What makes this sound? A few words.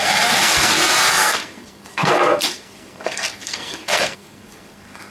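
cordless drill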